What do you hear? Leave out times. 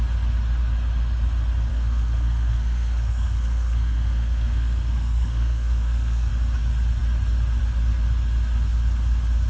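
Combine harvester and tractor engines running steadily while the combine unloads grain into a tractor-drawn trailer: a constant drone with a deep rumble and a faint high whine.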